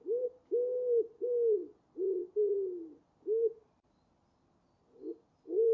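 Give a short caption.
Common wood pigeon cooing.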